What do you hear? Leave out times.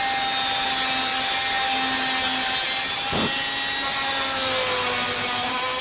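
Handheld power tool with a flat blade running, cutting away the old perished bath sealant: a steady motor whine whose pitch wavers and dips as the blade is pushed along the joint.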